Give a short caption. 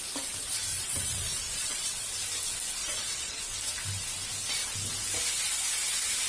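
Chopped tomato sizzling as it fries in oil with onion and garlic, stirred with a metal spoon that clicks and scrapes against the pan.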